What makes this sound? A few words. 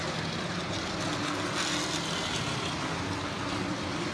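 race car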